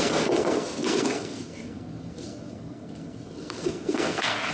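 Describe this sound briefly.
A parcel being opened by hand.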